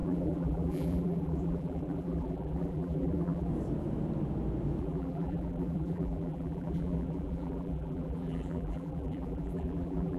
Muhlenberg College Hillel, West Chew Street, Allentown, PA, USA - Century Arch
You can hear sounds around the microphone, including the Muhlenberg toll bounce off the Century arch in a unique way. We also hear leaves scratching against the ground due to the wind.